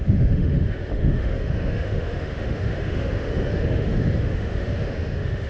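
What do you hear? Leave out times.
Wind buffeting the microphone over waves surging and breaking against the rocks: a steady, loud, churning rumble.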